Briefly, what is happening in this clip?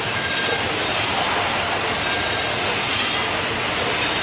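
A Baader automatic fish-processing machine running steadily as whole fish are fed into it. Its mechanism and conveyor make a continuous, even mechanical noise.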